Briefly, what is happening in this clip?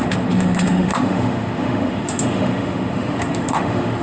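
Scattered, irregular clicks of a computer mouse and keyboard, over a steady low hum.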